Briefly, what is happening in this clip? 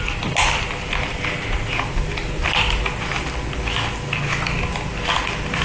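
Plastic 3x3 Rubik's cube being twisted by hand: irregular clicks and clacks as its layers turn.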